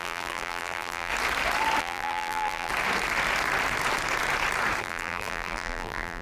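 Theatre audience applauding, thinning out and fading in the last second or two. A brief held high tone rises out of it about one and a half seconds in.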